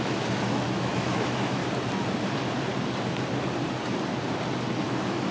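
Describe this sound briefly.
Motorboat passing close underneath.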